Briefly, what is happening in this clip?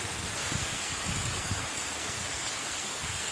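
Steady rain falling, an even hiss of drops throughout.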